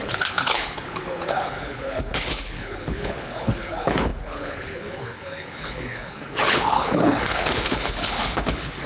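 Hands handling a hard plastic card case and a cardboard card box: scattered clicks and clatter, getting busier and louder with rustling from about two-thirds of the way in.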